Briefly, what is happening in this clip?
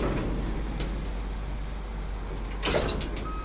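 Reversing alarm beeping in a steady repeating pattern over the low, steady drone of the heavy vehicle's engine as the 130-ton grain mother bin is backed up, with a few sharp knocks and clanks.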